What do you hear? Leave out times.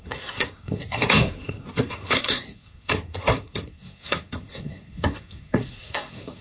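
Plastic reacher-grabber tool clicking and knocking as it grips and drags a Presto box across the wooden shelf of a hidden cabinet compartment. A run of clicks and knocks.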